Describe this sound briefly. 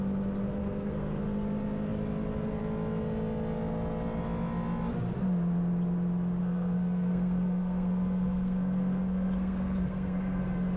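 Mini Cup race car's four-cylinder engine running hard at racing speed, its note climbing slowly along the straights and dipping briefly a few times.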